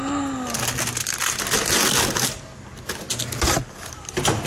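Packaging crinkling and rustling as a toy box is opened, followed by a few sharp clicks and knocks, one louder than the rest.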